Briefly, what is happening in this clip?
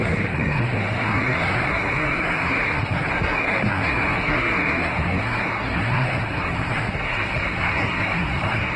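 Steady rushing of wind on the microphone, mixed with the running of an R160 subway train approaching along elevated track.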